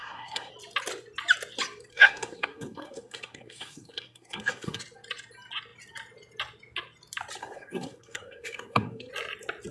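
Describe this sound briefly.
Two-week-old pug puppy suckling milk from a feeding syringe: quick, irregular wet smacks and clicks of its mouth on the syringe tip.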